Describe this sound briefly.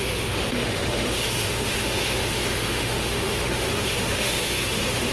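Beef and bell-pepper fajitas sizzling in a frying pan as the pan is shaken and tossed, the hiss swelling with each shake.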